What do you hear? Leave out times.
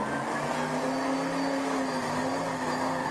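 Car engine revving hard through a burnout, its pitch rising and falling again and again as the spinning rear tyres squeal and smoke on the asphalt.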